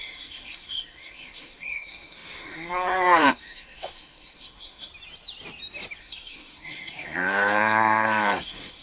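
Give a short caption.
Cows mooing.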